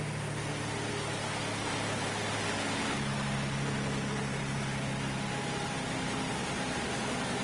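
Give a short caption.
Interior sound of a LiAZ-6213.20 articulated city bus under way: its diesel engine and drivetrain run steadily, the pitch stepping down or up several times as the bus changes speed, with a faint high whine above.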